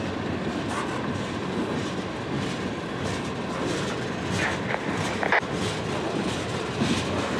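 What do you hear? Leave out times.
Tank cars of a CSX manifest freight train rolling past at close range: steel wheels clattering over the rail joints in an irregular clickety-clack.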